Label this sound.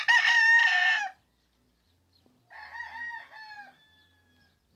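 rooster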